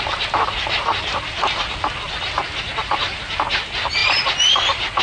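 Snowy egrets calling at the nest: a rapid, busy run of short clucking and chattering calls, several a second, with a few high thin chirps about three and a half seconds in.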